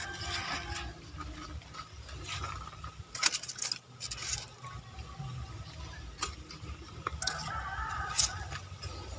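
Plastic net cups knocking and scraping against a styrofoam sheet as they are pushed into its holes: a few light clicks and scrapes, over a faint steady low hum.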